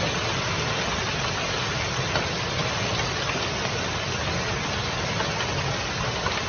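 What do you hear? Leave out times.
Hailstorm with heavy rain pelting down on a street and parked cars: a steady, dense hiss with a low roar beneath it and a few sharper hits.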